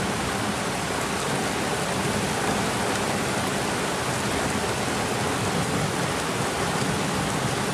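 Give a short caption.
Torrential rain pouring down: a steady dense hiss of the downpour, with drops clicking against the microphone.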